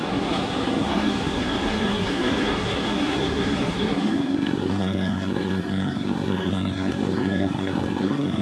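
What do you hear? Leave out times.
CH-53K King Stallion heavy-lift helicopter running loud and steady: the whine of its three turboshaft engines over the beat of the rotors.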